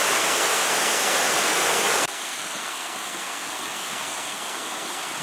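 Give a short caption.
Water pouring over a stone dam's spillway into the pool below, a steady rush of falling water.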